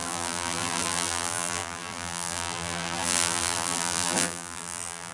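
Two small ground-spinner fireworks hissing steadily as they burn with silver sparks, with two short louder rushes about three and four seconds in.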